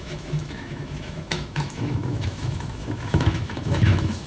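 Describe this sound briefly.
Plastic end cap with a foam rubber seal being fitted and pressed down onto a 160 mm plastic ventilation duct: faint knocks and handling clicks.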